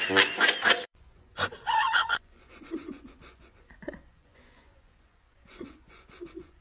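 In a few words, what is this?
laughter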